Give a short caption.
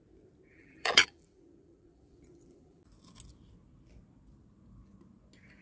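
Spoon and fork clinking and scraping on dinner plates during a meal, in scattered separate clinks.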